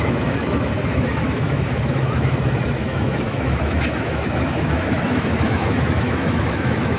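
Preet 987 combine harvester running with its header cutter bar and reel engaged, cutting soybean. A loud, steady machinery drone, heard close up from on board, with a few faint ticks.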